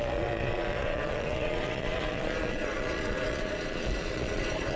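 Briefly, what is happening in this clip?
Yamaha RX-King's two-stroke single engine running at road speed under the rider, its pitch rising with throttle and dropping several times as the throttle is eased or gears are changed. Wind rushes over the microphone throughout.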